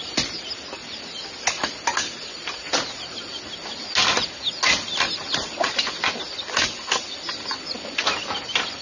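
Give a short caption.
Large knives chopping and splitting bamboo strips: irregular sharp knocks and cracks, sometimes in quick runs.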